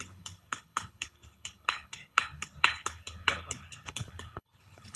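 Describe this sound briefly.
Pestle pounding chilli in a mortar.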